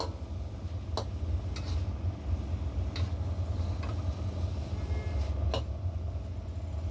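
A long metal spatula stirring grated coconut and spice paste in a carbon-steel wok, scraping and giving sharp clinks against the metal about once a second, over a steady low hum.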